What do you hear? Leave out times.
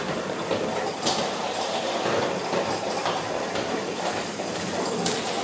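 Antique Carette live-steam toy locomotive running around a loop of sectional track.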